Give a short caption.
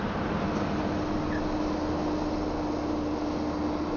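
Heavy diesel machinery running: a crawler excavator and a Fendt tractor working steadily.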